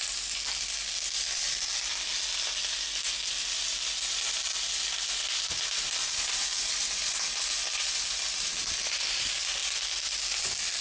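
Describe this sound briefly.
Diced Hokkaido pumpkin sizzling in hot olive oil in a frying pan.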